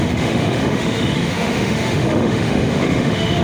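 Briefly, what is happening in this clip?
MEMU electric train running, heard from the open doorway of a moving coach: a steady rumble of wheels on the track with a faint whine that comes and goes.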